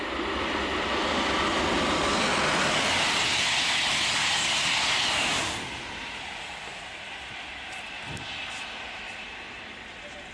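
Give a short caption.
High-speed test train passing at speed on a new high-speed line.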